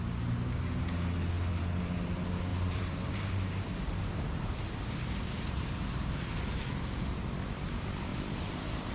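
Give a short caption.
Road traffic close by.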